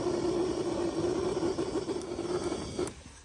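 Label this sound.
propane torch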